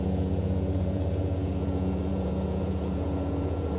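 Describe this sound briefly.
Ride-on mower's engine running steadily while mowing, a low even hum with a slight swell as the mower comes nearer.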